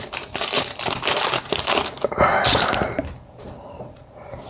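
Foil wrapper of a Pokémon card booster pack crinkling and tearing as it is opened and the cards pulled out. The crackling stops about two and a half seconds in, leaving only a few faint ticks.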